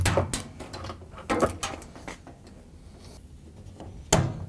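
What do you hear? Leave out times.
Gloved hands handling a top-load washer's plastic tub ring and parts: a few scattered knocks and rustles.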